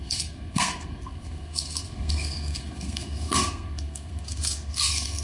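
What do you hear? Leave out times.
Small plastic pots of glitter and sprinkles being handled: sharp clicks as lids are snapped and pried open, and several short rattling hisses as sprinkles are shaken out onto slime.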